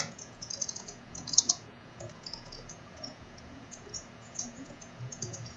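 Typing on a computer keyboard: quick, irregular runs of light key clicks with short pauses between them, a few strikes louder than the rest.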